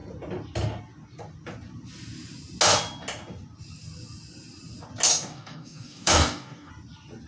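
Sharp knocks and clacks of hard objects being handled in a kitchen: three loud clacks, the first about two and a half seconds in and the last two a second apart, with fainter taps and clicks between.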